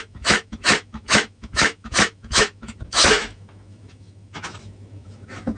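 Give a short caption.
Cordless brad nailer firing brads into a plywood strip.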